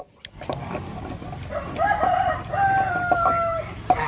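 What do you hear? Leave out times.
Wooden pestle pounding soft tomato in a wooden mortar: a run of about fifteen sharp knocks at an uneven pace.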